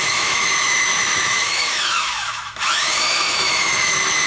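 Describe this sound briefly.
2800 W mains-powered electric chainsaw with a 48 cm bar, its brushed motor running at full speed while the chain cuts through a wooden log: a loud, steady high whine over the rasp of the chain.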